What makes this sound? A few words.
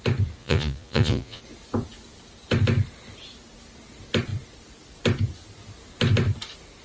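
computer mouse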